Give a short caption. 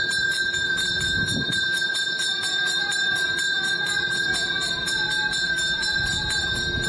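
A temple bell rung rapidly and without a break during the puja, its bright ringing steady throughout, with people talking quietly underneath.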